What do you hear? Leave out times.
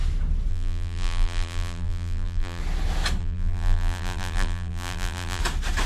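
Steady low drone of a ferry's engines heard inside the cabin, with close rustling and a run of rapid clicks over it.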